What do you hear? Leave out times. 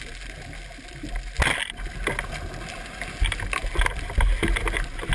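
Underwater noise heard through a GoPro's waterproof housing.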